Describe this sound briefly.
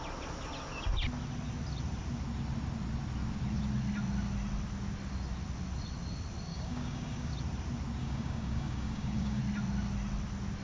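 Outdoor field ambience from several cut-together shots. Steady high insect drone and a low rumble.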